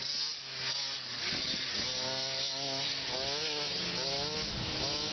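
A youth mini dirt bike's small engine is buzzing as it rides away. Its pitch rises and falls several times as the throttle is opened and eased.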